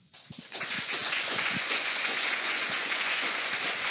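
Audience applauding: a few scattered claps about half a second in, then steady applause.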